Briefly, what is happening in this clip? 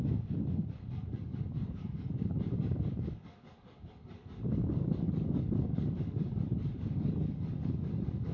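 Full-size Thomas the Tank Engine steam locomotive working its train of coaches, rapid exhaust chuffs over wheel and rail noise.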